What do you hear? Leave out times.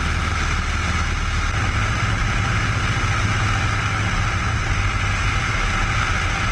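Piper J-3 Cub's air-cooled engine and propeller running steadily in cruise flight, a loud continuous drone heard from on board, with airflow noise.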